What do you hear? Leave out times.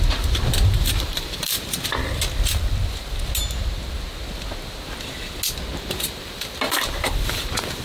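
Metal clicks and clinks from a folding remote-canister gas stove being handled and unfolded, its legs and pot supports knocking and snapping into place.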